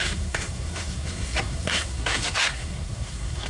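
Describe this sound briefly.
A tarot deck being shuffled by hand: an irregular run of soft card flicks and slaps, over a steady low hum.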